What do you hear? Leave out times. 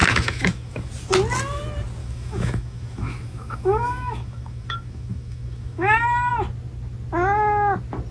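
A domestic cat meowing over and over.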